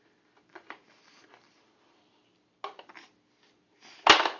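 A few faint plastic clicks as a baby handles a pound-a-ball toy, then about four seconds in a single sharp plastic clunk as a ball is pushed through its hole and drops into the toy.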